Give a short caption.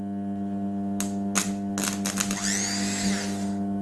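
Rewound microwave oven transformer humming steadily under load.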